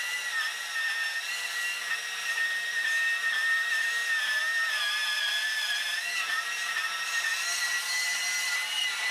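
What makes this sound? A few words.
angle grinder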